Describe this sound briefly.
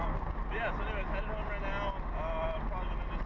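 Nissan 240SX's engine and road noise heard from inside the cabin while cruising, the engine note holding a steady pitch.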